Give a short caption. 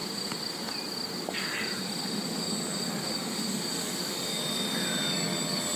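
Crickets trilling steadily: a faint, high, continuous pulsing note over a soft low background hum.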